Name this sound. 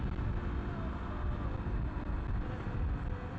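motorbike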